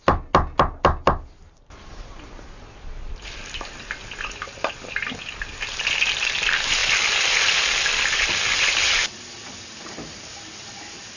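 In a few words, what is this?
knife chopping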